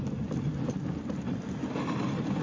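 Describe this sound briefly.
Dog sled runners sliding over packed snow: a steady rumbling hiss with fine rattling from the moving sled as the Siberian huskies pull it along.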